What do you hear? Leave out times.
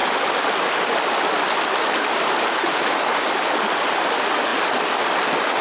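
Shallow rocky stream rushing over and between boulders: a steady, even rush of water with no break or change.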